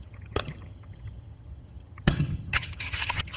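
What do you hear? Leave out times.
Fireworks going off: four separate bangs.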